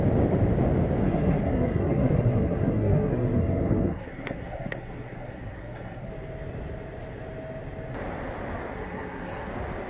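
City street noise heard from a moving bicycle: a loud low rumble that drops away suddenly about three and a half seconds in, leaving quieter traffic noise with a faint steady whine.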